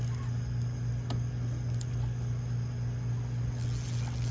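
Spinning reel being cranked to bring in a hooked fish, with a few short clicks over a steady low hum, and a brief hiss near the end.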